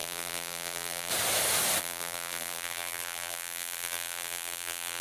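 Jeep Wrangler JK driving through a flooded mud hole, its tyres churning and splashing muddy water in a steady rush. The rush grows louder as it comes closer, loudest about three to four seconds in.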